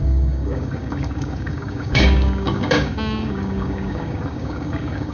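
Thick coconut-based chicken and ash gourd curry bubbling at the boil in a steel pot. About two seconds in, the glass pot lid is lifted off with a sharp clink, then a second clink with a brief ring as it is set down.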